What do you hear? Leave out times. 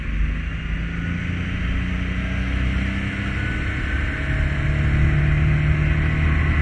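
A small boat's outboard motor running under way.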